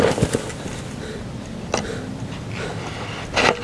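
A body landing on grass, with a short run of thuds and rustling as he settles, then quiet; a single sharp knock near the end is the loudest sound.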